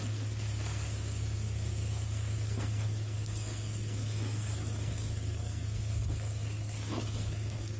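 Chicken thighs sizzling steadily on the grate of a charcoal grill, over a steady low hum.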